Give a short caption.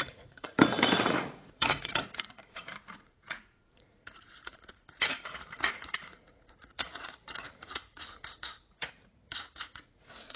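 Hands changing the wheel on a standard threaded-arbor angle grinder: irregular metal clinks, knocks and rubs as the flange nut is spun off, the wheel is swapped and the nut is tightened back down.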